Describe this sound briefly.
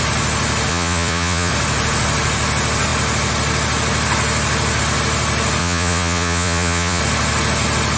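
Car-body baler's hydraulic power unit running with a steady engine hum.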